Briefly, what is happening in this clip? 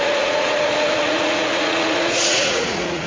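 Twin-turbocharged Lamborghini LP550-2's 5.2-litre V10 pulling hard through the gears.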